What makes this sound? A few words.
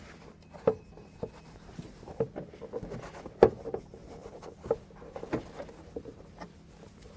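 air box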